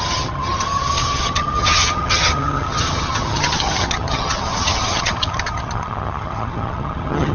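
Several short spray-paint hisses over steady street ambience with a low rumble. The hisses are in the first few seconds. A faint whine rises slightly and then falls away about three to four seconds in.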